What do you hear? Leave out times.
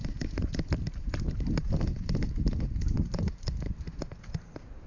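Handling noise from a camera strapped to a moving dog's head.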